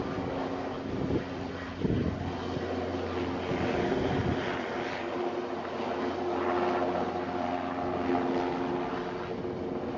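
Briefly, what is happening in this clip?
Westland Wessex helicopter in flight overhead.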